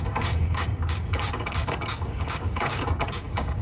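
An 8 mm ratcheting wrench clicking in quick, even strokes, about three to four clicks a second, as it is worked back and forth to loosen an ignition-coil mounting bolt.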